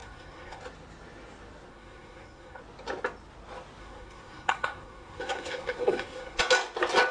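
A spanner and fingers clinking and scraping on the steel fuel tank and fittings of a Lister LR1 diesel engine: a few scattered clicks at first, then a quick run of ringing metal clinks in the last two seconds.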